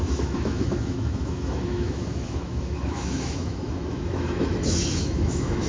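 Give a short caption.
CSX freight train's cars rolling past on the rails, a steady loud rumble of wheels on track.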